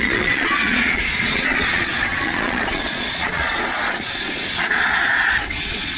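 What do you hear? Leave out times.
Steam locomotive.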